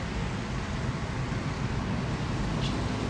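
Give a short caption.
Diesel engine of heavy earthmoving machinery running steadily, a loud low rumble.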